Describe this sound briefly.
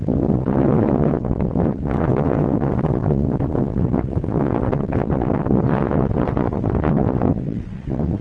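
Wind buffeting the microphone.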